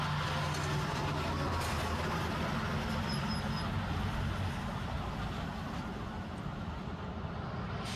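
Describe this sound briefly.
Heavy diesel trucks in a convoy approach and pass on a downhill highway.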